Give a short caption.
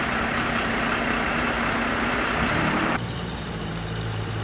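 Highway traffic noise: cars and trucks running, with a steady low engine hum.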